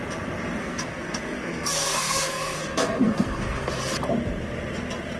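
Firewood processing machinery running: a steady mechanical noise with scattered light knocks, and a louder rushing hiss about one and a half seconds in and again near the end.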